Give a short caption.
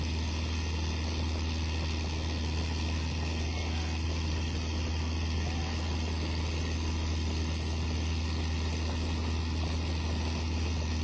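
Fishing boat's engine running steadily under way, a loud, constant low drone with no change in speed, over a steady rush of water along the hull.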